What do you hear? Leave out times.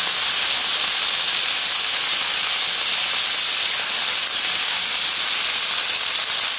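Wet, freshly washed cut vegetables tipped into hot oil in a wok, setting off a loud, steady frying sizzle as their water hits the oil. It starts suddenly as they land and stays even.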